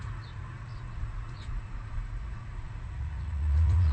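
A few faint computer-mouse clicks over a steady low hum, which swells just before the end.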